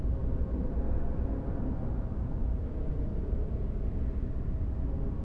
Prol, C. Calz. de los Heroes, La Martinica, León, Gto., Mexico - Museo de Arte e Historia de Guanajuato, sala Luis García Guerrero.
An everyday day in the Luis García Guerrero room, of the Museum of Art and History of Guanajuato. People are heard walking past the current exhibit and commenting on it. Also one of the guides gives information to a group of visitors.
I made this recording on june 3rd, 2022, at 1:27 p.m.
I used a Tascam DR-05X with its built-in microphones and a Tascam WS-11 windshield.
Original Recording:
Type: Stereo
Un día cotidiano en la sala Luis García Guerrero, del Museo de Arte e Historia de Guanajuato. Se escucha la gente pasando por la exposición actual y comentando al respecto. También a uno de los guías dando información a un grupo de visitantes.
Esta grabación la hice el 3 de junio de 2022 a las 13:27 horas.
Guanajuato, México